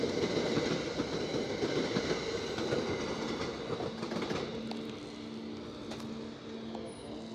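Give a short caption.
NJ Transit locomotive's multi-chime horn sounding four blasts for the grade crossing.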